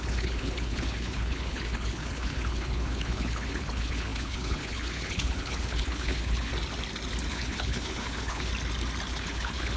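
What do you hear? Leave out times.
Water lapping and trickling against the hull and dock, a steady flickering noise with a low rumble underneath.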